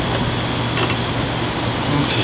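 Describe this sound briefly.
Steady machine hum with a low drone throughout. Over it come a few light clicks and two short scraping rustles from hands working the windshield's metal mounting brackets.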